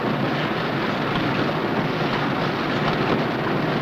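Light-bulb production machinery running, a steady dense mechanical noise with faint scattered ticks.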